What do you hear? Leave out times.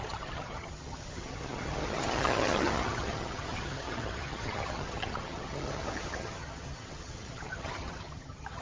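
Small waves breaking and washing up a sandy beach.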